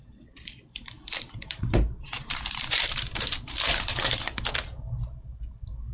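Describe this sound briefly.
Hockey trading card packs being torn open and their wrappers crinkled, with cards handled: irregular short tearing and rustling sounds.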